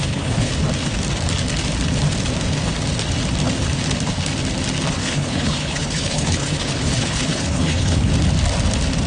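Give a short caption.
Rain hitting a car's windshield and roof, heard from inside the moving car over a steady low rumble of road and engine noise.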